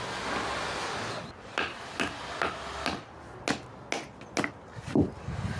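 Hammer knocking on natural stone while setting a dry stone wall: about eight sharp knocks, roughly two a second, after a soft rustling at the start.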